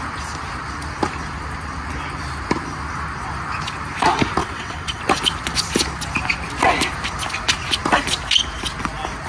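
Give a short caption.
Tennis rally: a tennis ball struck by rackets and bouncing on a hard court.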